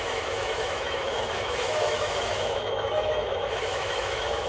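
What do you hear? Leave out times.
Radio-controlled Huina toy excavator working its boom and bucket: a steady mechanical whirring of its small electric motors and gears.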